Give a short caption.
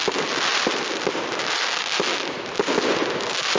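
Aerial fireworks display.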